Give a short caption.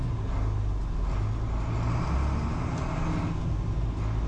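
International 4900 medium-duty truck's engine running under way, heard from inside the cab, with road noise; its low note shifts in pitch several times.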